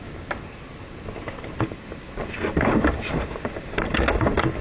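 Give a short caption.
Clicks, knocks and rattles from a Traxxas radio-controlled truck as it drives and turns over pavement, heard from a camera mounted on the truck itself.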